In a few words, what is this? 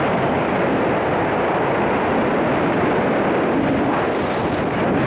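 wind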